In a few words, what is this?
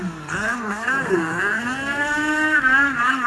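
RC boat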